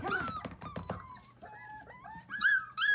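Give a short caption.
Several Dalmatian puppies whining and yipping in short, high cries that bend up and down and overlap one another.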